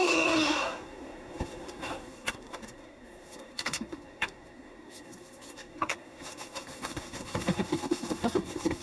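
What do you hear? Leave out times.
Kitchen handling noises: scattered small clicks and taps.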